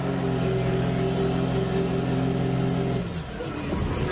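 Diesel engine of a lifted Dodge Ram pickup held at high, steady revs while it pours out black smoke, then let off about three seconds in.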